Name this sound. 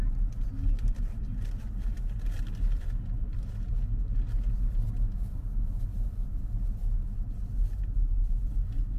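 car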